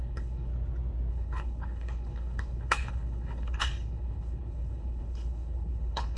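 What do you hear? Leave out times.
Light plastic clicks and taps from a car's corner marker light being handled as the lamp housing comes off its fender clips and the bulb socket is twisted out.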